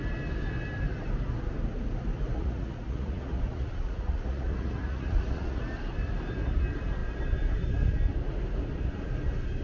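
Steady low rumble of city street traffic heard from a moving bicycle, with faint high squealing tones near the start and again about halfway through.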